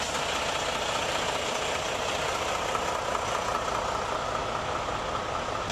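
A vehicle engine idling steadily, with a faint steady whine over it.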